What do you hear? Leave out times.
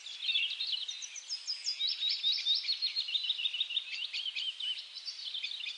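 Songbirds singing.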